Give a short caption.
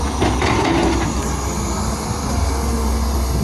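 Kobelco hydraulic excavator working: a steady low engine hum.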